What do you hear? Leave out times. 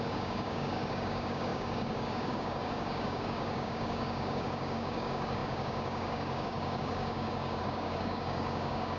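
Single-engine propeller airplane's engine and propeller running steadily, heard from inside the cockpit on final approach to landing, with the engine note shifting a few times as power is adjusted.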